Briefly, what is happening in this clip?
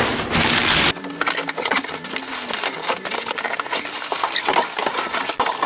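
Clinks and clatter of dishes and cutlery in a small room.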